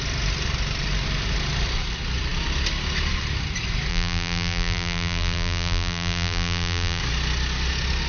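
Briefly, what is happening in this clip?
Go-kart running at speed, heard from onboard as a steady, heavy low rumble of engine and vibration.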